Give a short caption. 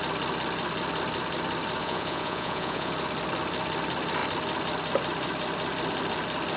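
Honda Odyssey's 3.5-litre V6 idling steadily, with a few faint clicks as the plastic coolant burp funnel is handled.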